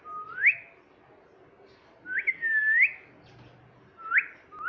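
Indian ringneck parakeet whistling: a string of about six short upward-sweeping whistles in pairs, the middle one dipping before it rises.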